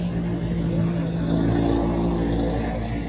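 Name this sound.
engine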